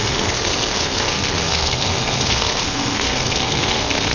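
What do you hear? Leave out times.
Small waterfall trickling and splashing over rocks: a steady rush of falling water with many fine droplet splashes.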